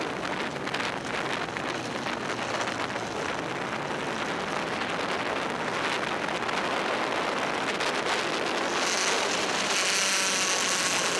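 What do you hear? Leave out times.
Kawasaki Z1000SX inline-four motorcycle engine running under way, buried in heavy wind rush on the microphone.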